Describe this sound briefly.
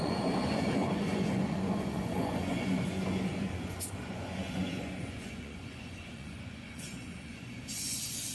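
Locomotive-hauled passenger train approaching and passing close by.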